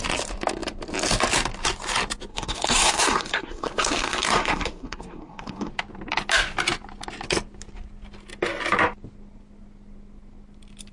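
Toy packaging being torn open and crinkled by hand: a run of sharp tearing and crackling strokes lasting about nine seconds, loudest in the first half, followed by a few faint clicks.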